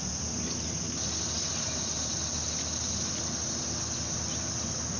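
Steady high-pitched chorus of insects in a summer garden, with a few faint clicks from small snips cutting lovage stems.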